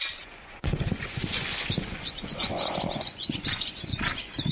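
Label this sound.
horse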